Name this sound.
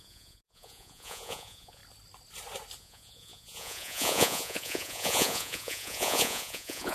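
water splashing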